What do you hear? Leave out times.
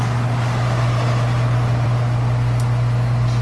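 Commercial bake oven running hot.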